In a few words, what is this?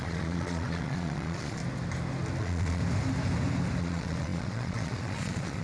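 truck engine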